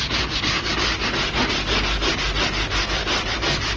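A stiff detailing brush, its bristles cut short, scrubbing the top of a car's interior door trim in quick, even back-and-forth strokes, about five a second.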